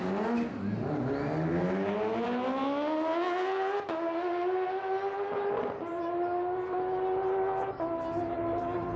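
Two sport motorcycles, one a Kawasaki, launch off a drag-strip start line and accelerate hard down the track. The engine note climbs steadily and drops back with each upshift, about four times.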